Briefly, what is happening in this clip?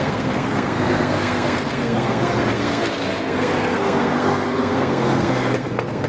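A pack of dirt-track stock cars racing together at speed, their engines blending into one steady, loud drone.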